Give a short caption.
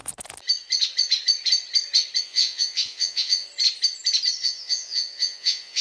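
Short crackly rustling bursts with silent gaps.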